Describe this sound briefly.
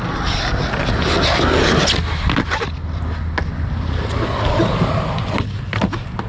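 Skateboards rolling on concrete, with sharp clacks of tails popping and boards landing scattered irregularly throughout.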